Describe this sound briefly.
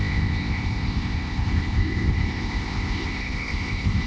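Ilyushin Il-76MD's four Soloviev D-30KP turbofan engines running steadily. The engine noise is loud and even, with a high steady whine over it.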